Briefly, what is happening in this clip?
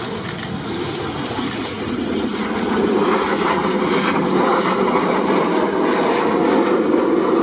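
Jet engines of a Ukrainian Air Force Sukhoi Su-27 rolling along the runway, with several high turbine whines sliding slowly down in pitch.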